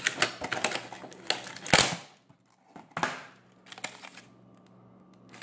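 Cardboard and plastic packaging being handled: quick crinkling and clicking for about two seconds, a louder crackle about two seconds in, and another short rustle a second later.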